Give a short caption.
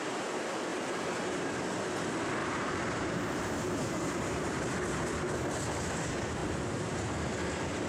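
Freight train of double-stack container well cars rolling steadily past, steel wheels running on the rails.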